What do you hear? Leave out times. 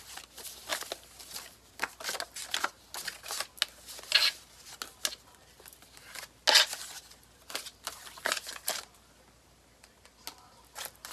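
Paper index cards and folded paper slips being handled, shuffled and unfolded on a wooden table: irregular rustling and crinkling with sharp snaps.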